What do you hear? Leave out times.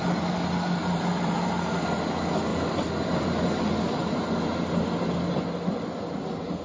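East Midlands Trains diesel multiple unit running past.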